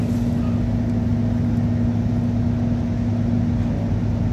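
City bus engine and drivetrain running, heard from inside the passenger cabin as a steady drone with a constant low hum. The uploader says it doesn't sound right and suspects an engine or gearbox problem.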